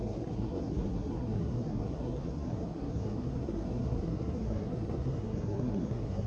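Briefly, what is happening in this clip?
Ocean surf breaking on a sandy beach, mixed with wind buffeting the microphone as a steady low rush.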